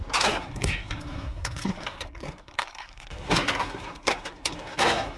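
Sheet-metal halves of a cut-open microwave casing clattering and scraping against each other and the table as they are pulled apart and handled: a string of sharp knocks and scrapes.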